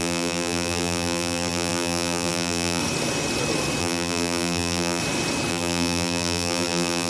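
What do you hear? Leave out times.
Milling spindle of a flatbed CNC cutting machine running steadily as it cuts an acrylic sheet, a high steady whine over a constant rush of air from the machine's suction.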